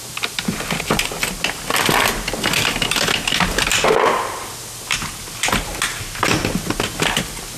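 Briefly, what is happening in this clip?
Plastic wiring-harness connectors and the plastic electrical box under a pickup's dash clicking and rattling as they are unplugged and worked loose by hand.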